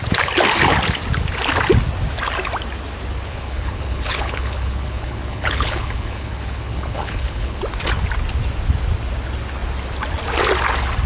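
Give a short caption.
Legs wading through knee-deep pond water.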